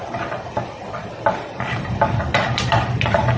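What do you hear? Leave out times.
Wooden spatula stirring almonds, peanuts and cashews roasting in ghee in a non-stick frying pan: irregular light clicks, taps and scrapes of the nuts and spatula against the pan, with some crackling of the nuts, over a steady low hum.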